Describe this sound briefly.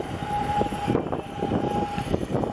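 Container ship passing close, a steady mechanical whine from its machinery running over an uneven, surging rumble.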